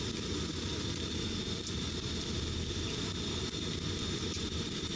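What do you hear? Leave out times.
A few sharp clicks and knocks of handling.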